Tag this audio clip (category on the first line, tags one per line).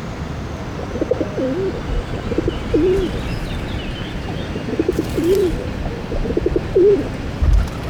Sound effects > Animals
Outdoor
Shotgun-mic
June
Albi
Early-morning
France
2025
Sunday
City
MKE600
Morning
81000
Occitanie
Hypercardioid
Tarn